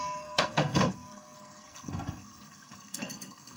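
A pan lid set down with a sharp, ringing clank, then a few knocks. Softer clicks follow as a wooden spatula scrapes through simmering tomato sauce in a frying pan.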